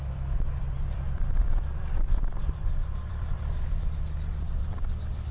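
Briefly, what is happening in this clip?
Robinson R44 Raven II helicopter running on the grass with its rotors turning: a steady low throb of the main rotor and its six-cylinder Lycoming engine.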